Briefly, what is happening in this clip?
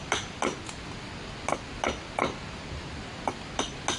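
Small axe chopping down along a hazel stick on a wooden chopping block.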